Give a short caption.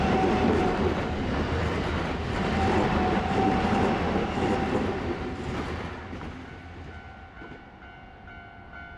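An electric train passing over a level crossing, its wheels clattering over the rail joints. As it dies away, the crossing's warning bell is heard ringing in even, repeated strokes.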